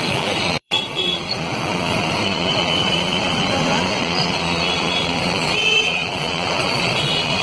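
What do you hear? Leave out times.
Busy street traffic of motorbikes, cars and auto-rickshaws running, with a crowd of voices underneath.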